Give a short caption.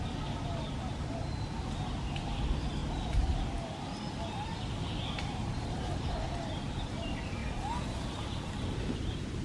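Outdoor ambience of small birds chirping over a steady low rumble.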